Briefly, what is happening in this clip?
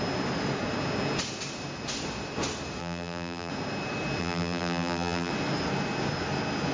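An 800 kW induction heating machine and automatic forging furnace running: a steady high-pitched whine over loud, even machine noise and a low hum.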